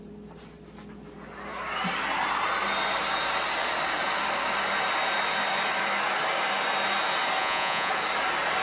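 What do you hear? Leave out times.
A handheld hot-air blower blowing across wet epoxy resin.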